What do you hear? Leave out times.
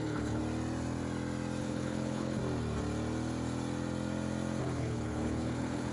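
Full-size van's engine held at high revs in a burnout, its rear tires spinning against the pavement.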